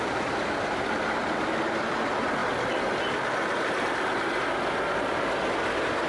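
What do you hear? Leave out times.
Vintage Brockway trucks driving past one after another, a steady mix of engine and road noise.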